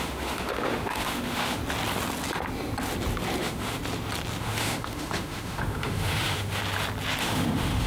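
Paint roller rolling water-based varnish over a gritty, freshly sanded floor of wood rounds set in concrete: a soft, uneven crackling, with a few low thuds about seven and a half seconds in.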